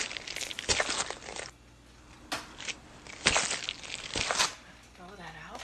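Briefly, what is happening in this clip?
Eggs being beaten with a fork in a bowl.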